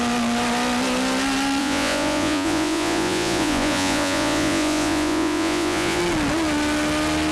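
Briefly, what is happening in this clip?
Open-cockpit racing car's engine heard loud from on board, its pitch rising and falling repeatedly as it accelerates and slows for bends, with a few quick dips at gear changes.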